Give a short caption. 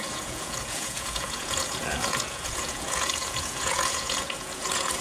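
Unleaded gasoline pouring from a container through a plastic funnel into a portable generator's fuel tank, a steady splashing pour with small ticks.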